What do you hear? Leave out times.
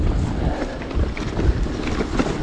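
Bicycle ridden over a rough dirt road: a steady rumble of tyres and wind on the microphone, broken by short rattles and knocks from the bike.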